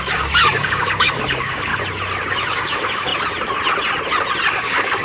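A large flock of broiler chickens calling all at once: a dense, continuous chatter of short peeps and clucks, with a few louder calls about half a second in.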